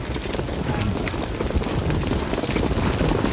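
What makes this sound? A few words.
horses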